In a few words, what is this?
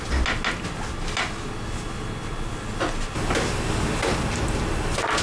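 clicks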